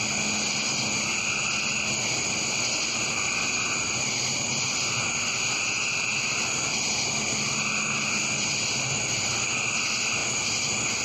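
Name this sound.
frogs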